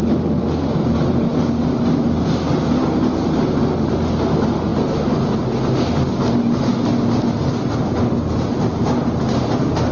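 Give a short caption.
Loud, unbroken din of a Hindu temple aarti, with drums and bells beaten steadily and voices mixed in.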